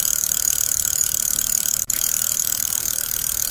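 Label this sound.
fidget spinner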